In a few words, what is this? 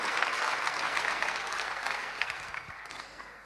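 applause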